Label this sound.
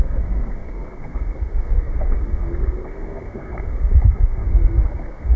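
wind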